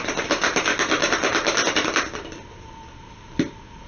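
A small toy rattling inside a hollow plastic surprise egg as it is shaken: rapid, even clicks about ten a second that stop a little after two seconds in. One sharp click follows near the end.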